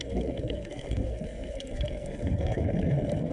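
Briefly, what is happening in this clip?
Scuba diver breathing through a regulator underwater: loud bouts of rushing exhaust bubbles alternate with the hiss of inhalation, three breaths in all.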